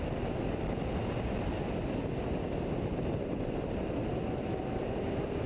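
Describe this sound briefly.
Ferrari F12berlinetta's V12 at speed, its engine note rising again and again through the gears, largely buried under a loud, steady rush of wind and road noise on an outside-mounted microphone.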